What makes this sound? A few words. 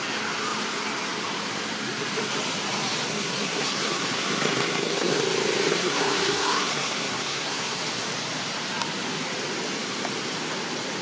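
background voices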